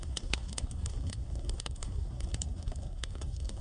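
Fire burning, a steady low rumble with many irregular sharp crackles.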